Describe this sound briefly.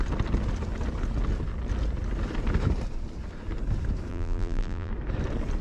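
Wind rushing over the camera microphone of a mountain bike descending a fast dirt flow trail, with the tyres rolling on dirt and frequent short knocks and rattles from the bike over bumps.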